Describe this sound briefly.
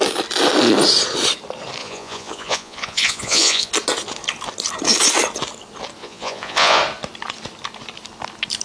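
Close-miked eating sounds of beef bone marrow: wet sucking and slurping of the soft marrow out of bone sections, with chewing and mouth clicks between.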